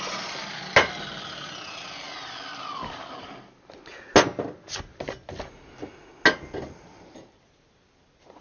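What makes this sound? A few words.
angle grinder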